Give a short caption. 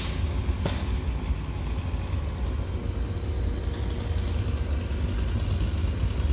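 A chainsaw revving up and down in several separate bursts of cutting, over the steady low running of a truck engine.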